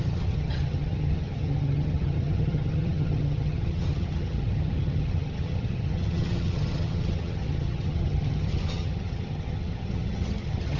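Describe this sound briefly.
Volvo B9TL double-decker bus heard from the upper deck: the rear-mounted six-cylinder diesel and road noise make a low rumble.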